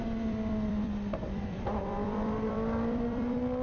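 Kawasaki ZX-10R's inline-four engine pulling on the road. Its pitch dips slightly, then climbs steadily as the bike gathers speed, over a heavy wind rumble on the bike-mounted microphone.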